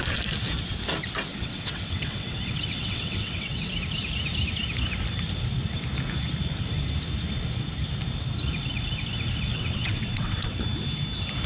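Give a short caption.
Outdoor pond-side ambience: small songbirds trilling in short repeated phrases over a low steady rumble.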